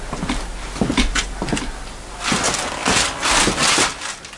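Rustling and scraping of a fibrous insulation batt being pushed up between wooden roof rafters, in a few rough bursts about half a second long, with some light knocks before them.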